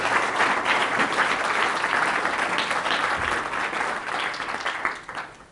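Audience applauding: many hands clapping together, dying away about five and a half seconds in.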